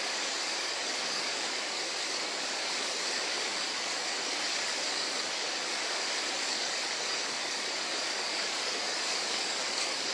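Whitewater churning steadily through a river hole: an even, continuous rush of breaking water.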